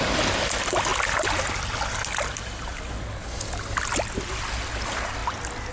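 A hand splashing and scraping in shallow water over wet sand while digging out a half-buried shellfish, with sharp splashes clustered about a second in and again around two and four seconds.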